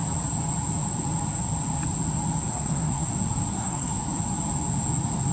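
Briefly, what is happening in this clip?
Outdoor ambience: a steady low rumble under a continuous high insect drone.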